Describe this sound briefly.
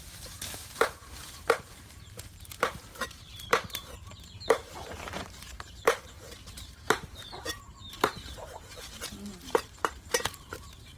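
Large knife chopping a water snake into pieces on a round wooden chopping block.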